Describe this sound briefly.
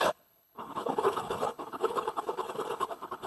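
A hand tool scraping wood in quick continuous strokes on a small slotted joint clamped in a bench vise.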